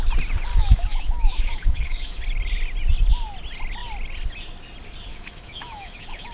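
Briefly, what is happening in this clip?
Ducks and their ducklings on shallow water.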